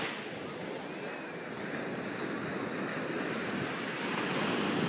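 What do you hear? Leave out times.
Small waves breaking and washing up a sandy shore in shallow surf, swelling in several surges.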